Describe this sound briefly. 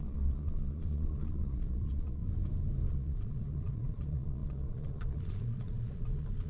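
Car engine and road noise heard from inside the cabin: a steady low rumble whose pitch rises and falls as the car speeds up and slows.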